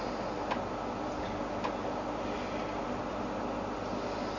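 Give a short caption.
Steady electrical hum with a layer of hiss from the running mercury vapour lamp and its power supply.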